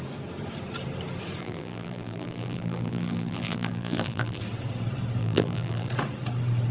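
A steady low machine drone, like an engine running, rises and falls a little in level. Over it come a few sharp scrapes and knocks from a hand scraper working over a plaster ceiling-tile mould, mostly around the middle.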